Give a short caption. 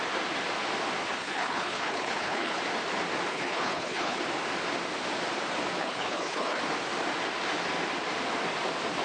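Waterfall crashing onto granite boulders: a steady, even rush of falling water.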